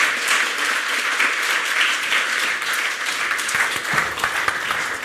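Audience applauding, the dense patter of many hands clapping, steady throughout.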